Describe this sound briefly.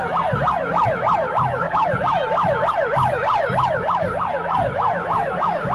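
Siren in a fast yelp.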